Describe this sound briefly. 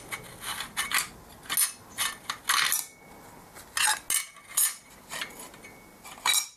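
Steel and friction clutch plates from a BMW F650GS clutch clinking against each other and against the clutch basket as they are lifted off a stack one at a time and slid into the basket. The clinks come in irregular clusters with short pauses between them.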